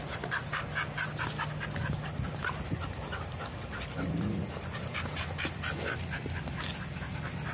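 Dogs panting in quick, rhythmic breaths, about three to four half a second in runs, over a steady low hum.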